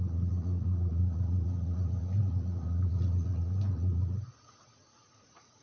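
A steady low hum that cuts off suddenly a little past the midpoint, leaving a much quieter background.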